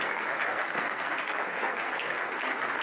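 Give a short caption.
A large audience applauding: long, steady, dense clapping that starts all at once and keeps up without letting off.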